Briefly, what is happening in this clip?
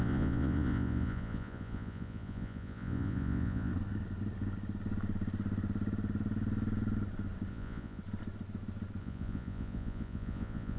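Motorcycle engine running under way at low speed, the throttle opened and eased off several times.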